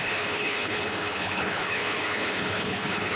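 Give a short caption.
Sebo X4 upright vacuum cleaner running as it is pushed back and forth over carpet.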